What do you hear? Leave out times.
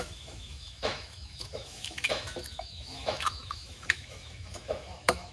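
Hen's eggs being tapped and cracked on the rim of a drinking glass: irregular sharp clicks of shell on glass and shell breaking.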